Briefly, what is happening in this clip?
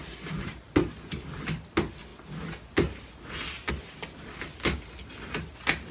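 A hand brayer rolled back and forth over a sheet of paper on a tabletop board.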